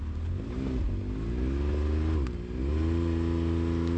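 Can-Am Maverick X3 turbo side-by-side's three-cylinder engine revving under load as the machine is driven over an obstacle: the revs climb, ease off briefly about two and a half seconds in, then rise again and hold.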